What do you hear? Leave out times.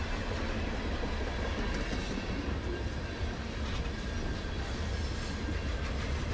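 Loaded-light freight cars of a manifest train rolling close past at about 38 mph: a steady, loud rumble of steel wheels on rail with scattered knocks.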